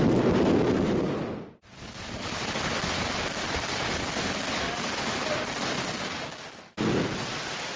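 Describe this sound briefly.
New Year's Eve consumer fireworks going off close by: dense crackling and hissing, broken off abruptly a few times.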